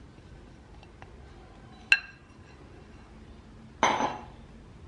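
A single sharp glass clink with a brief ring about two seconds in, as the glass bowl knocks against the metal mesh sieve. About four seconds in comes a louder short scraping rattle as the sieve is taken up from the ceramic bowl, fading within half a second.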